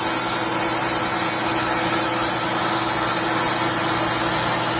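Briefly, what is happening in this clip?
Oshkosh M1070 tank transporter's diesel engine running steadily at low revs.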